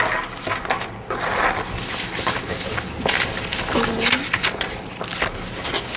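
Pencils scratching on paper, with light taps and paper rustles on a tabletop as children write.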